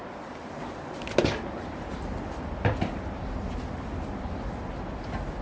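Two sharp knocks a second and a half apart, and a third near the end, over a steady low hum.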